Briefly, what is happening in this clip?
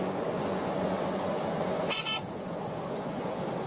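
Cessna 208B Caravan's PT6A turboprop engine and propeller running steadily, heard inside the cockpit on final approach, with a steady low hum.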